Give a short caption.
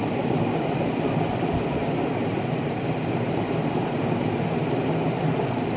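Steady low rumbling background noise with no distinct events, the kind a running fan or air conditioner makes in a small room.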